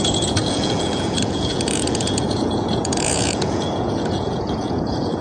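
Spinning fishing reel being cranked, its gears giving a steady fine ticking as line is wound in.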